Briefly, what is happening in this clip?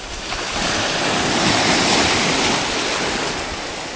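Irish Sea surf washing over and around shore rocks, the rush of foaming water swelling and easing in three surges, with wind buffeting the microphone.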